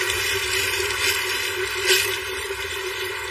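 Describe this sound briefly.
Clear plastic wrapping on stacked clothing sets crinkling and rustling in short crackles as the bundles are handled and tied, over a steady background hum.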